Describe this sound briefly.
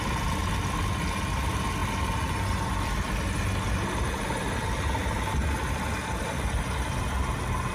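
Honda Z50J Monkey bike's 49 cc single-cylinder four-stroke engine idling steadily.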